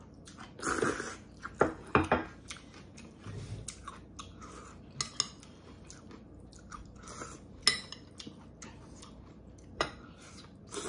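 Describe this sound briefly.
Someone eating Korean thin wheat noodles (janchi guksu): noodle slurps and chewing, with now and then a sharp clink of chopsticks and spoon against the bowl.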